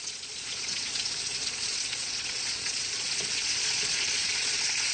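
Potato-flake-coated cutlets frying in shallow oil, with a steady high sizzle that slowly grows louder as a spatula is worked into the pan to turn them. The oil is on a flame she says was too high, scorching the coating.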